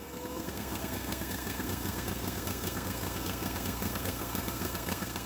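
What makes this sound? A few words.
lawn mower engine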